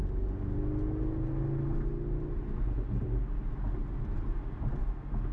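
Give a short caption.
Audi S6's 4.0-litre twin-turbo V8, on an AWE Touring exhaust with an APR Stage 1 tune and stock downpipes, heard from inside the cabin while driving, over steady road and tyre rumble.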